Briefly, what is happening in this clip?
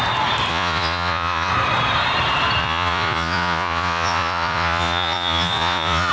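Volleyballs being struck and bouncing, heard as frequent sharp knocks over the steady echoing din of many volleyball courts in a large hall.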